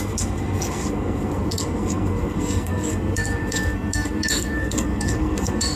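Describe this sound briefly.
A metal spoon stirring a thin cornstarch sauce in a ceramic bowl and clinking against its sides.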